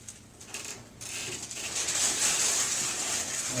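Rustling of clothing and the padded treatment table as a person gets up from lying face down and sits on its edge: a few light clicks at first, then a steady rustling hiss that builds from about a second in.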